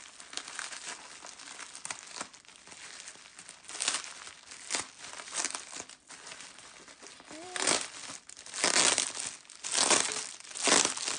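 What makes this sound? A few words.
bubble wrap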